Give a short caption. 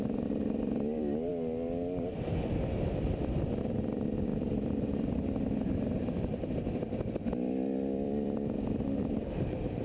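Dirt bike engine running under throttle, its pitch holding steady for stretches and climbing in quick rising sweeps several times as the revs rise.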